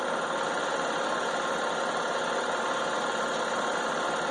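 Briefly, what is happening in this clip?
Home-movie film projector running steadily: a continuous mechanical running noise with a steady hum, unchanging throughout.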